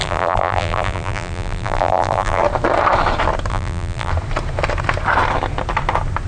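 Hands stretching a banana-seat cover over a metal seat pan and handling the seat on cardboard: faint rustling and scraping with light clicks, in a few short spells, over a low steady hum.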